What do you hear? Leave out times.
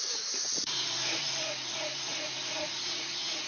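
Electric angle grinder with a sanding pad running against a peeled log: a steady motor whine under a high sanding hiss.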